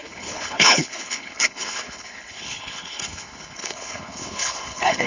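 Low voices and shuffling footsteps of a small group walking slowly on a paved road. About half a second in comes one short, loud cry that falls steeply in pitch.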